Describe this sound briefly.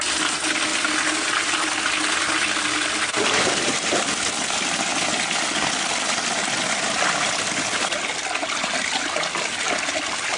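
Water gushing from a tap into a metal basin, with splashing from hands washing fruit in it.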